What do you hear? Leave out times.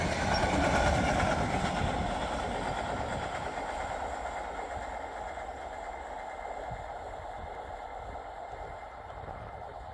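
Freight train of covered sliding-wall wagons rolling past, wheels running on the rails with a deep rumble.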